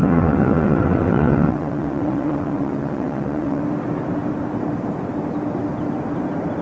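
Road and engine noise from a moving car heard from inside, cutting off abruptly about one and a half seconds in to a quieter steady hum.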